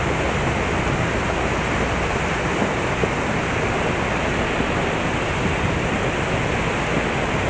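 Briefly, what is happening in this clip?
Mountain torrent in flood: a wide river of muddy floodwater rushing and churning over a concrete step, making a steady, loud rushing noise with no let-up.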